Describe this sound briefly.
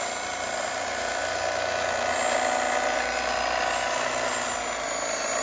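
An old electric carving knife running, its serrated blades sawing back and forth through foam.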